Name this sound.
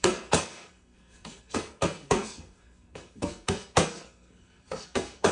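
punching mitts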